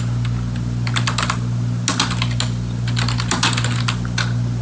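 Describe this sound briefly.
Typing on a computer keyboard in irregular bursts of quick key clicks with short pauses between, over a steady low hum.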